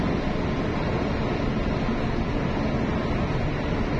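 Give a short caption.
Steady road noise of a vehicle travelling at highway speed: an even rush of tyre and wind noise with a low rumble underneath.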